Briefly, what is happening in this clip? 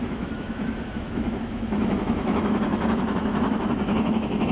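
LNER K4 three-cylinder steam locomotive with a train of goods wagons.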